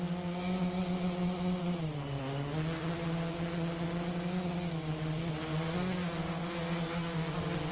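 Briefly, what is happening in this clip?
Blade 350QX quadcopter's four brushless motors and propellers, heard up close from the onboard camera, running in flight with a steady hum whose pitch rises and dips repeatedly as the throttle changes.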